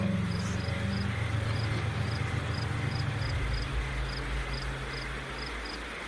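Crickets chirping in short, regular pulses, a little over two a second, over a low steady hum. A sharp click sounds right at the start and is the loudest thing heard. Everything cuts off suddenly near the end.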